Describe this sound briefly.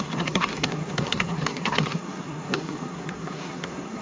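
Typing on a computer keyboard.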